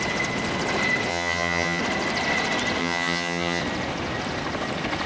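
Coaxial-rotor firefighting helicopter flying low overhead: loud, steady rotor and turbine noise with a thin, steady high whine.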